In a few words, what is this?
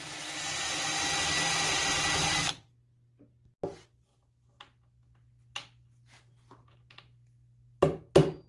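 hand tools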